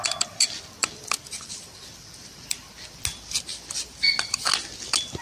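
Flat screwdriver clicking and scraping in the slow jet of a Bajaj three-wheeler's carburetor as the jet is unscrewed: a scatter of sharp, irregular metal ticks, with a brief squeak a little before the end.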